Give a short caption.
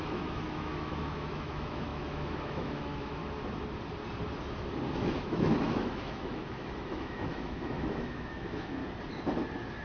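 Inside a JR Central 313 series electric motor car running at speed: steady wheel-and-rail rumble with motor whine.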